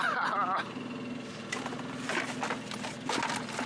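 Several sharp knocks and clatters as a freshly caught pike is handled into a plastic bucket in an inflatable boat, over the low steady hum of an idling outboard motor.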